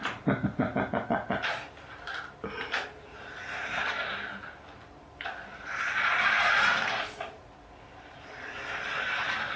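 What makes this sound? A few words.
RC car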